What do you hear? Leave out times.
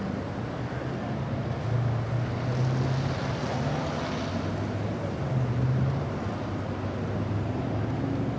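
A motorcade of vans, a minibus and black SUVs driving past one after another, a continuous rumble of engines and tyres on the road.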